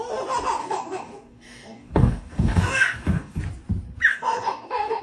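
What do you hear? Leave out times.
A baby laughing in repeated bouts of high-pitched giggles.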